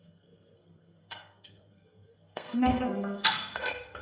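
Kitchen utensils clinking against dishes: a couple of light clinks, then a louder clatter of metal and crockery near the end.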